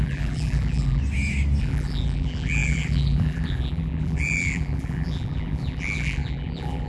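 Crows cawing over and over, a harsh call every second or so, with smaller birds chirping in between and a low rumble underneath.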